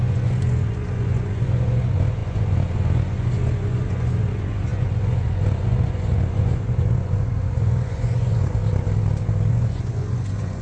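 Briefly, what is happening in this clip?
Diggit EM15 mini excavator's engine running steadily, with a few sharp clicks over it.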